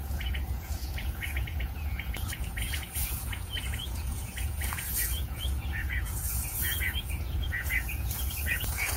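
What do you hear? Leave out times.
Small birds chirping in short, scattered notes, over a low steady rumble.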